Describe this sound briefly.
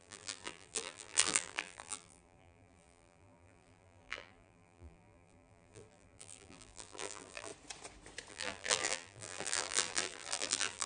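Crinkly wrapping being handled.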